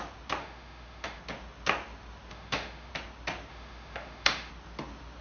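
Parts being fitted by hand into a black metal IKEA chair frame: an irregular run of about a dozen sharp clicks and taps.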